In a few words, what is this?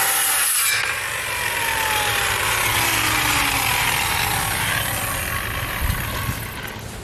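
circular saw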